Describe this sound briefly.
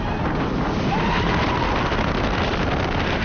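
Loud, steady wind noise buffeting the microphone, heaviest in the low end.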